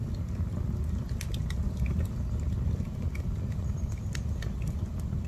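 Wood campfire crackling, with irregular small pops and one sharper pop about a second in, over a steady low rumble.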